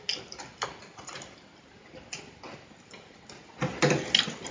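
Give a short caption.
Disposable chopsticks clicking and tapping as they pick through fried food on a takeout tray: faint, irregular sharp clicks.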